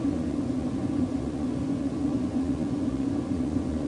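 Steady low background hum with one constant pitch, with no distinct event in it.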